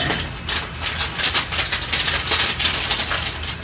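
Soft handling noises at a paper-craft table: a run of small rustles and light taps as cut cardstock pieces are picked up and laid down.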